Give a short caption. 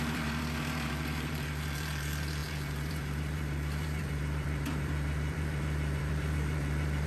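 An LS MT122 tractor's 22 hp diesel engine runs steadily, driving a 4-inch PTO wood chipper.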